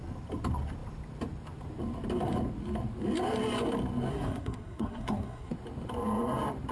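A single rowing scull beside a dock: scattered knocks and clicks from the oars and rigging, with a few bursts of water sloshing against the hull.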